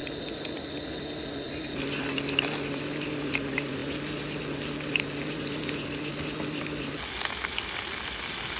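Battered pork pieces (guobaorou) deep-frying in hot oil in a small pot, the oil sizzling and bubbling with scattered small crackles. About seven seconds in, the sound changes to a brighter, steadier hiss.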